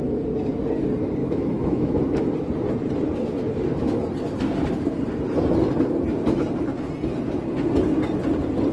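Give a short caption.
Miniature railway train running, heard from its open passenger carriage: a steady rumble of the wheels on the track with light rail-joint clicks.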